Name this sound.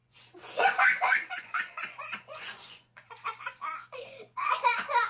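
child laughing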